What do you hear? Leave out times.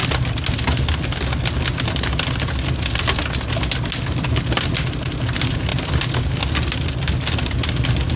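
Lump charcoal burning, with frequent small, irregular crackles and ticks over a faint, steady low hum.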